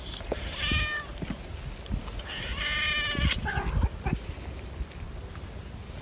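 Cat meowing twice, two drawn-out calls about two seconds apart, the second longer, as one stray cat mounts another.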